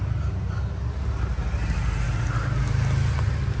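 A steady low rumble of road traffic that eases off near the end.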